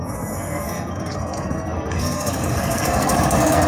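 Diesel locomotive engine rumbling low and steady, growing louder as it approaches.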